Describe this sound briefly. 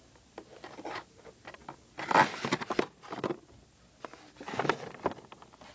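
Blister-card toy packages being handled on store pegs: plastic blisters and cardboard cards crinkling and scraping against each other in several short bursts, with light clicks.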